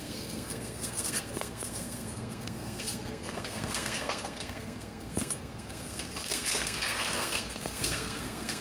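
Handling noise close to the microphone: scattered light clicks, taps and brief rustling from the recording phone being held and moved against the window, over a low steady room hum.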